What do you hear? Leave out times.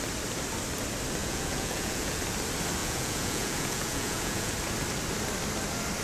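Steady rushing of a flash-flood torrent of muddy water, a continuous even noise of floodwater from a cloudburst.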